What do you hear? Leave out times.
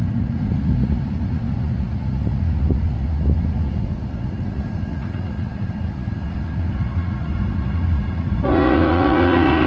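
Low, steady rumble of the approaching GE diesel locomotives.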